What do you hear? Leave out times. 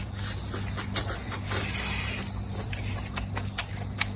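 Close-up eating sounds: biting into and chewing grilled food, with many short clicks and smacks, over a steady low hum.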